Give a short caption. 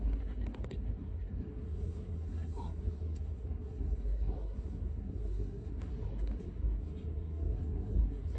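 Steady low rumble of a car's engine and tyres on a paved road, heard from inside the cabin while driving, with a faint hum running underneath.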